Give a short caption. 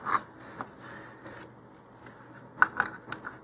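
A wrench tightening a nut and washer onto a steel eyebolt through a wooden centering ring: irregular sharp metal clicks and taps as the wrench is repositioned and turned.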